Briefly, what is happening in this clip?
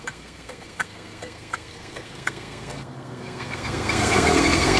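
Car driving on a highway, with a few scattered light ticks.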